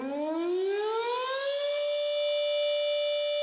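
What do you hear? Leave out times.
H.O.R. Siro-Drone 10-port fire siren wailing the attack signal.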